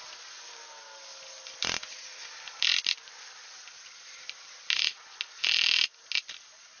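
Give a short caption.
Small metal clips being pushed and worked onto the edge of a car door panel by hand and with tools: irregular clicks and short metallic scrapes, with a few sharper knocks.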